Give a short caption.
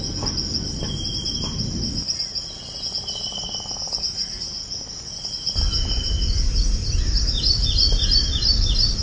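Crickets keeping up a steady, high, pulsing trill.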